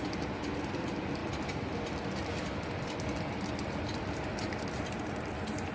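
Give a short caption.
Bacon and burger buns sizzling on a hot flat-top griddle: a steady, even sizzle.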